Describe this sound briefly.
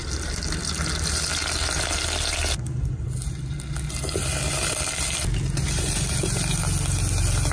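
Food sizzling as it fries in a pan, with a steady low hum underneath.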